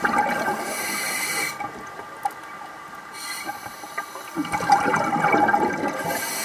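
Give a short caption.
Underwater sound of a scuba diver breathing through a regulator.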